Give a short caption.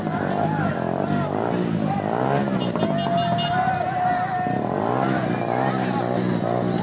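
Motorcycle engines running as motorbikes ride slowly through a dense crowd, with many voices shouting over them.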